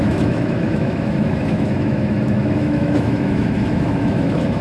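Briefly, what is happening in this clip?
Mercedes-Benz Citaro Facelift city bus's rear-mounted diesel engine idling at standstill.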